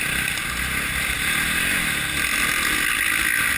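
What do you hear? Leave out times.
Dirt bike engine heard from on board the bike, running on and off the throttle.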